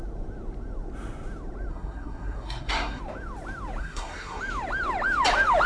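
Emergency-vehicle siren in yelp mode, sweeping quickly up and down about three times a second and growing louder as it approaches. A steady low hum runs underneath, and there are a couple of short knocks partway through.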